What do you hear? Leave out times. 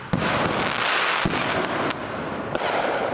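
Consumer aerial fireworks bursting overhead.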